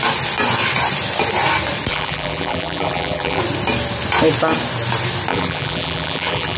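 Chopped onion and green chillies sizzling in hot oil in a metal kadhai, stirred with a metal ladle that scrapes and clicks irregularly against the pan. The onion is being fried in the tempering until it browns.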